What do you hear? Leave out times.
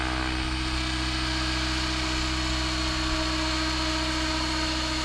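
Mikado Logo 700 electric RC helicopter flying: the steady whine of its motor and rotor blades, growing louder as it comes closer.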